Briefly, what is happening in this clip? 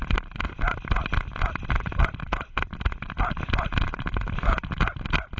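A camera strapped to a running dog's back, jostled with every stride: rapid, irregular knocking and rustling with wind buffeting the microphone.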